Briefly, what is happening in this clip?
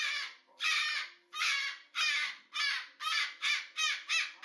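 Moluccan cockatoo screaming.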